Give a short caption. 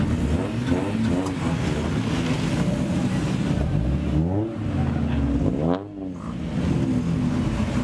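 Modified Japanese cars driving past close by one after another, their engines revving in repeated rises and falls of pitch as each goes by.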